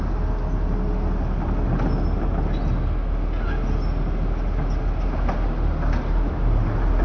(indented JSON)
{
  "date": "2011-05-13 14:56:00",
  "description": "Brussels, Rue Godecharle, Chantier - Construction site.",
  "latitude": "50.84",
  "longitude": "4.37",
  "altitude": "73",
  "timezone": "Europe/Brussels"
}